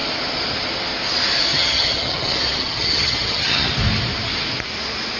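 Nose-wire extrusion line machinery running with a steady hiss, with a short low thump about three and a half seconds in.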